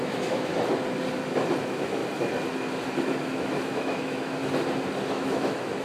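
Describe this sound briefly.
Former Keio 3000-series electric train car running, heard from inside the passenger car: steady running noise and hum, with the wheels clacking over rail joints.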